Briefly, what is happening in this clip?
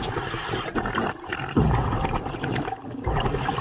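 Underwater breathing of a surface-supplied (hookah) diver: bursts of exhaled bubbles gurgling from the regulator, with the air hiss of each breath.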